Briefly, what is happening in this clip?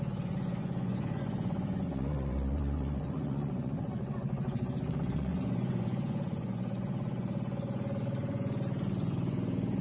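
Small motorized bangka's engine running steadily at cruising speed, with water rushing along the hull.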